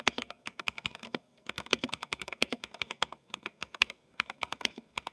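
Typing sound test on a Dareu EK75 75% mechanical keyboard with plastic keycaps: rapid, even keystroke clicks in runs, with a brief pause about one and a half seconds in.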